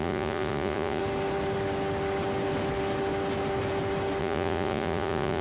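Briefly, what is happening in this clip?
Promax 9.9 outboard motor running steadily at full throttle, near 6,000 rpm. The owner takes this for over-revving, a sign that the propeller pitch is too low.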